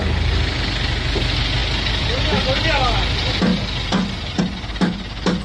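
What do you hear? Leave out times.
Vehicle engine idling steadily.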